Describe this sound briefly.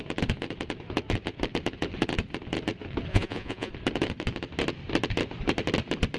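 Fireworks display: a dense, rapid barrage of shell bursts going off one after another.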